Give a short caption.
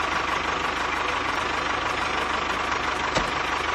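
Tractor engine running steadily with a fast, even chug.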